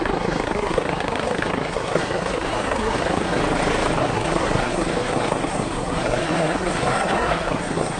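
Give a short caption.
Airbus Helicopters H145 twin-turbine helicopter flying low and close: loud, steady rotor and turbine noise with a steady high whine.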